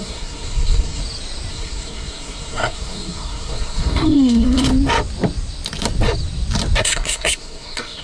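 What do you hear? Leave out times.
Scattered metal clinks and knocks of cooking gear.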